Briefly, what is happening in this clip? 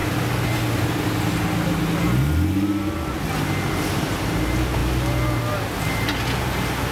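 Nissan 370Z V6 engines running at low speed as the cars roll through a parking lot.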